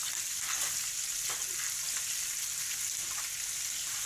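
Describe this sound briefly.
Crab masala with freshly added curry leaves sizzling steadily in a clay pan, while a wooden spatula stirs it with scattered clicks and taps against the pan.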